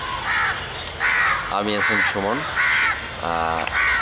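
Crows cawing outdoors, several short harsh caws spaced through the few seconds, with a man's voice in between.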